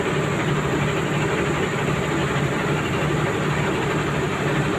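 Rice mill machinery running steadily, a loud, even mechanical drone with a pulsing low hum.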